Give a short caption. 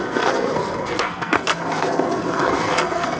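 Skateboard wheels rolling over asphalt, broken by repeated sharp clacks of boards popping and landing as flatground tricks are tried.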